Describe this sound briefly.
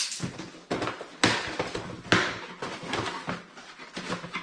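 A cardboard shipping box being opened by hand.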